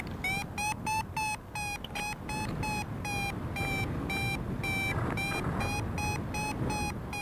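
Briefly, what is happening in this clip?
Paraglider variometer beeping its climb tone.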